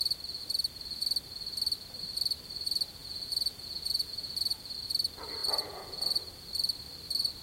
Carrapichana - Night ambiance Crickets Dogs Church
Night ambience recorded in Carrapichana (Celorico da Beira) with a tascam DR40. Crickets, dogs barking, curch bell. I believe that are crickets, please correct me if i'm wrong.
ambiance, barking, background, ambient, night, dogs, field-recording, ambience, celorico-da-beira, carrapichana, church, bell, portugal